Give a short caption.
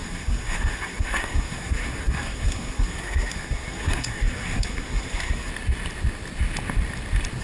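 Footsteps of a walker on dry pine needles and rocky forest floor, a steady run of dull thuds with the carried camera jostling, with occasional sharp clicks of twigs or stones underfoot.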